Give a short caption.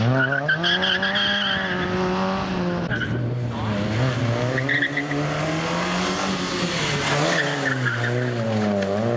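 Fiat Cinquecento rally car's engine revving hard and dropping back over and over as the driver goes on and off the throttle and through the gears, with tyres squealing in some of the corners.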